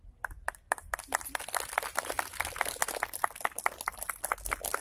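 Applause from a small crowd: a few scattered claps about half a second in, quickly filling into steady clapping.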